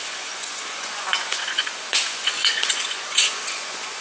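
Light metal clicks and clinks from a small folding wire camp grill grate being handled, its rods and frame knocking together. Scattered single clicks, the sharpest about two seconds in.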